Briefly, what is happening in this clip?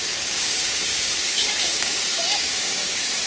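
Steady rushing, hiss-like outdoor background noise.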